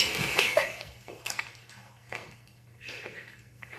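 Rustling and crinkling of a large white packing sheet as a cat pounces into it and burrows underneath. The rustling is loudest in the first second, then breaks into scattered shorter rustles.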